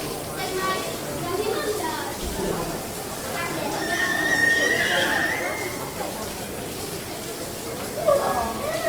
Prague, Czech Republic - YMCA swimming pool
around the inner swimming pool at YMCA - Young Men's Christian Association at Na Poříčí street.
S.r.o. Na Poříčí, Prague 1-New Town, Czech Republic, 12 September